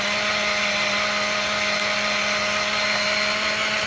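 Olympus Infinity Stylus Zoom 70 35mm compact camera's built-in motor rewinding the film into its cartridge, a steady whine, with one faint click about halfway through.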